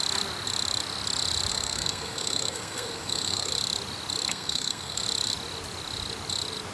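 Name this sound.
cricket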